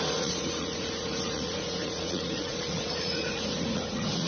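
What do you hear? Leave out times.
Gravity-feed air spray gun hissing in two short bursts as paint is sprayed onto scooter body panels, over a steady hum.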